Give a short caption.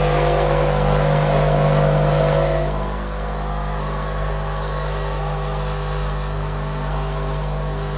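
Philips LatteGo 5400 coffee machine's pump running during its automatic start-up rinse.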